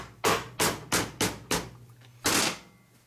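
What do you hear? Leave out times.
Mallet blows tapping the polished aluminium gear cover down onto a 1978 Harley-Davidson shovelhead crankcase.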